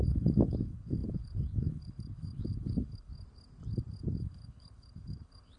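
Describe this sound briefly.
European field cricket singing.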